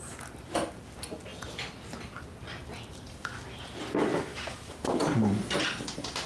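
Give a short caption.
Blue painter's masking tape being cut with a razor blade and picked and peeled off an engine cylinder head: scattered light scraping, crinkling and small clicks.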